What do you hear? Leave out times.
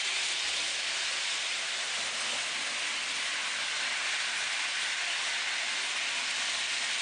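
Märklin HO model trains running on metal three-rail track.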